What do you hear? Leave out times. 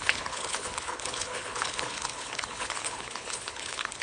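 Footsteps outdoors with rustling and irregular small clicks and crackles, as of someone walking along a lakeshore path.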